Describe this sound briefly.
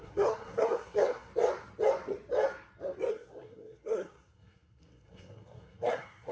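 Pit bulls barking excitedly during tug-of-war play.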